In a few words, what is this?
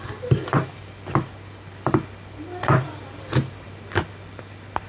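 dough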